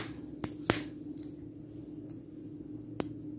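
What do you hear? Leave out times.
Small Buckyball-style magnetic balls clicking sharply as they snap onto one another, about eight irregular clicks, over a faint steady hum.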